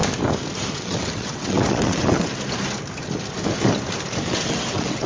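Wind buffeting the microphone in uneven gusts over the steady running noise of a moving vehicle.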